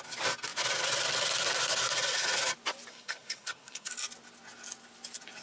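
Pull saw cutting through the edge of a cherry board: a rasping hiss of saw strokes that stops abruptly about two and a half seconds in. After it, only faint scattered taps and rubs of a hand on the wood.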